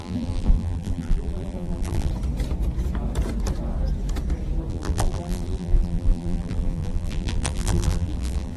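Typing on a computer keyboard: irregular, scattered key clicks with short pauses between them, over a low steady hum.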